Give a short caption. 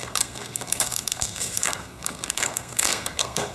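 Wrapper on a plastic surprise egg crinkling and tearing in irregular bursts as a child's fingers pick and peel it off.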